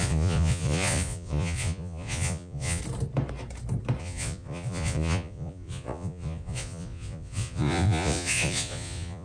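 Scattered small clicks and taps of a hand working a bidet supply hose's fittings under a toilet tank, threading the connection into place. There is a louder tap about five seconds in and a few louder knocks about seven and a half seconds in.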